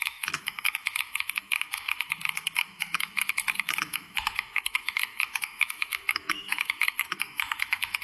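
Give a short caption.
Typing on an EPOMAKER TH80 SE gasket-mounted, foam-dampened mechanical keyboard with pre-lubed Epomaker Flamingo linear switches.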